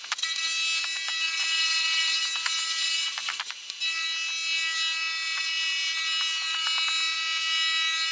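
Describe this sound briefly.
End mill on a milling machine cutting an aluminium billet: a steady high, many-toned whine from the cut. It dips briefly several times.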